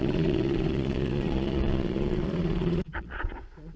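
A small engine running steadily at a constant pitch, which stops abruptly about three seconds in.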